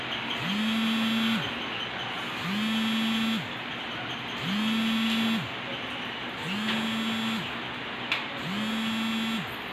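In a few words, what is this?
machine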